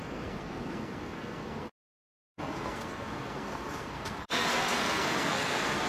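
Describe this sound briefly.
Steady outdoor road-traffic noise.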